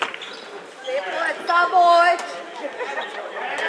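Men shouting and calling out across an indoor handball court during play, one call held for about half a second near the middle, with a few sharp knocks from the ball and feet, echoing in the large hall.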